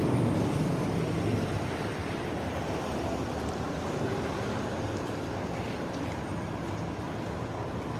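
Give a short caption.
Street traffic.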